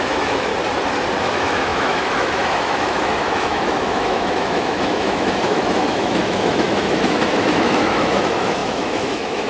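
A freight train's open wagons rolling past on the track, a steady noise of wheels on rail that eases slightly near the end as the rear of the train goes by.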